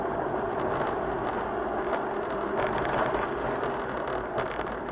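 Steady road and engine noise inside a moving car, picked up by a dashcam's microphone, with a few light knocks.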